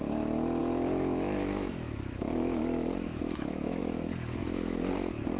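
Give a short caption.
Yamaha YZ250FX dirt bike's four-stroke single-cylinder engine running on a climb, its pitch rising and falling as the throttle is worked.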